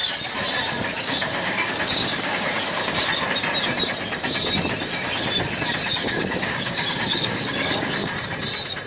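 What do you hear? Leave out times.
Caterpillar crawler bulldozer working: its diesel engine runs under load while the steel tracks clank and squeal with a steady high-pitched tone.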